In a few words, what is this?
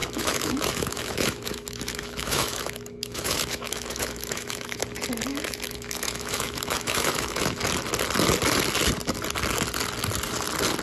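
plastic bag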